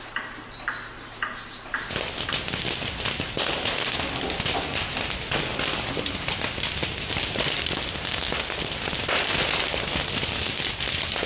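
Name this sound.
wood fire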